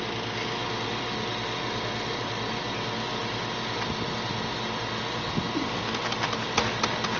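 A steady mechanical hum from running shop equipment, with a few light clicks in the last couple of seconds.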